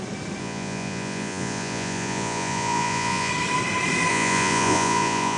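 Electric passenger train accelerating away from the platform: its traction motors whine, rising slowly in pitch, over a rumble of wheels on the rails. The whine is loudest a little past the middle.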